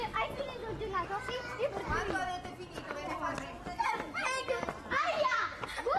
Kids & Teachers at the public park.
Recorded with a SONY IC RECORDER ICD-PX440
Serra De Conti AN, Italy, 26 May 2018